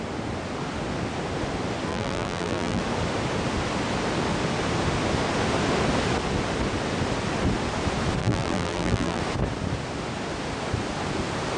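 Steady rush of a massive waterfall, the Garganta del Diablo (Devil's Throat) of the Iguazu Falls, as a dense even noise of falling water. Near the end, wind buffets the microphone with uneven low thumps.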